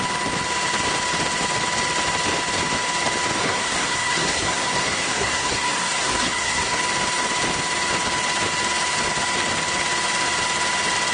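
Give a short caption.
Helicopter noise: a steady engine and rotor drone with a steady high whine over it.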